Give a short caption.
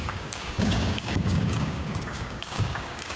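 Table tennis rally: the ball clicking sharply off the bats and table in quick alternation, with heavy thuds of the players' feet on the court floor.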